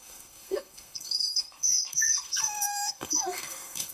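Dog whining and yelping: a string of high, gliding whines, one long falling whine about two and a half seconds in, and short yelps near the end. This is the excited whining of a dog in its harness, eager to go out for a walk.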